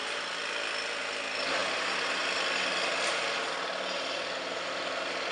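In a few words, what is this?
jackhammer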